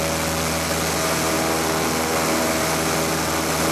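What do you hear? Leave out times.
Light aircraft's piston engine and propeller drone steadily in flight, over a wide rush of airflow noise.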